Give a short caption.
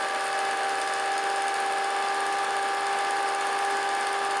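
Steady whine of a small motor.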